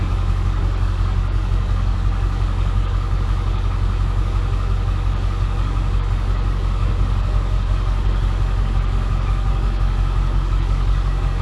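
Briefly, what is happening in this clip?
Pickup truck engine idling steadily in reverse as the truck creeps back under a truck camper.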